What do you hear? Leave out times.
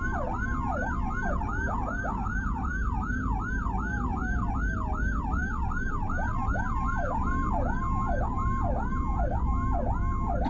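Several emergency-vehicle sirens from a slow-moving police-escort and ambulance convoy sounding at once.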